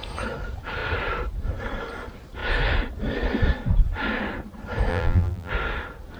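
A person breathing heavily and faintly, in and out about every three-quarters of a second, with a low rumble underneath.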